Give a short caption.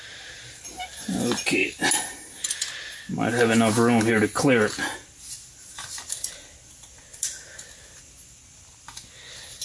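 Scattered light metallic clicks and clinks from ratchet strap buckles and shock absorber parts being handled.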